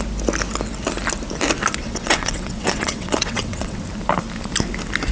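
A person chewing food close to the microphone: irregular small wet clicks and crunches of the mouth. A soft low thump near the end.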